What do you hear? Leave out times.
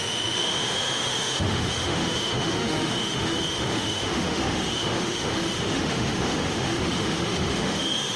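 The jet engines of a three-engine jet truck running at high power while it stands still, with afterburner flames lit: a loud, steady roar under a high whine.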